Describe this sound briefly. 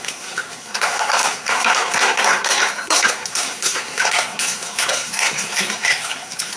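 Ice cubes clattering out of a refrigerator door's ice dispenser as a Great Dane presses the lever with its muzzle, with the dog crunching the ice.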